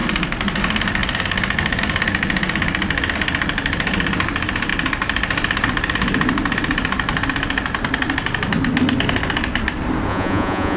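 Hand-cranked mast winch ratcheting in a fast, even run of clicks as the telescoping antenna mast is cranked up on its steel cable. The clicking stops about nine and a half seconds in. Wind rumbles on the microphone.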